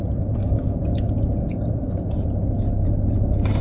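A person chewing fried chicken gizzards and livers, with scattered faint clicks, over a steady low hum.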